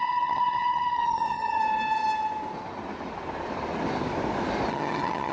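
Indian Railways WAG-9 electric locomotive's horn blowing a long steady note that drops in pitch as the locomotive passes, then dies away about two and a half seconds in. A passing train's running noise follows and grows louder: wheels and coaches rolling on the rails.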